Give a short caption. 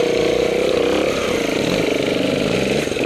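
Trials motorcycle engine revving in short bursts, its pitch rising and falling with the throttle.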